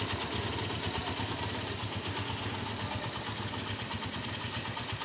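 Honda Tiger Revo's single-cylinder four-stroke engine idling steadily through its original Orion exhaust, with an even, smooth beat that is not harsh.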